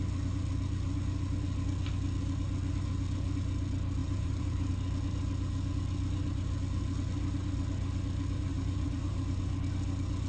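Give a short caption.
Steady low machine hum, constant in pitch.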